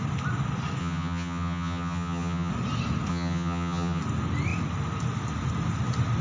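Steady low rumble of outdoor background noise, with a few faint short high chirps.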